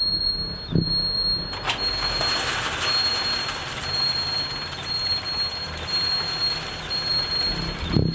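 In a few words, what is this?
gate alarm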